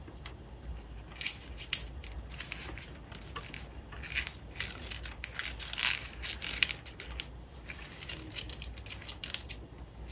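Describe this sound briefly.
Origami paper crinkling and rustling as hands fold and crease it: faint, irregular crackles with a few sharper snaps.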